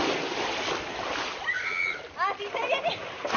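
Water splashing and rushing as a rider comes down a water slide into a pool, starting suddenly. In the second half, short high-pitched calls from a voice sound over the water.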